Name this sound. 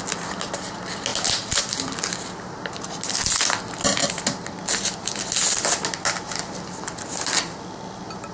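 plastic bag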